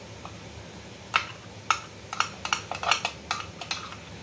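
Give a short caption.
Metal spoon clinking and scraping against a metal idli plate as it is worked around the edges of cooled, steamed idlis to loosen them from the moulds.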